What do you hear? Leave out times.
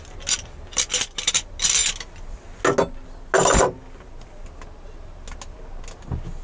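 Irregular knocks, clicks and clatter of small wooden pieces being handled and set down by hand, with no power tool running; a few sharper knocks stand out.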